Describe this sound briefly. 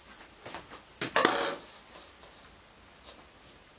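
Scissors snipping fiberglass cloth and the loose cloth rustling as it is smoothed over a surfboard.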